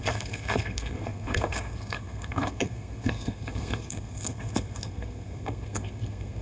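A person biting into and chewing a soft, chocolate-filled pancake. The chewing is faint, with scattered small mouth clicks; the sharpest comes a little under one and a half seconds in.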